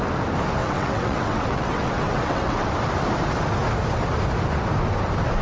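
Steady ambient noise, an even rushing hiss without distinct events.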